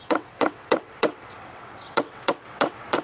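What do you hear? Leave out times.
Sharp tool strikes on the old wear ring of a Sea-Doo jet pump as a section of the ring is cut out to relieve its pressure. One strike comes first.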